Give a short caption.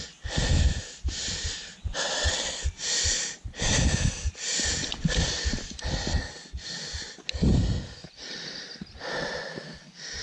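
A hiker panting hard, with quick, regular breaths, out of breath from a steep climb. There are a few louder low thumps among the breaths.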